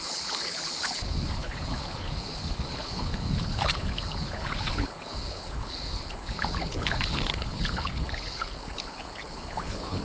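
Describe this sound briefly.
Shallow river water splashing and trickling as a large trout is cleaned and its fillets rinsed in the current, with many small splashes and clicks of wet pebbles.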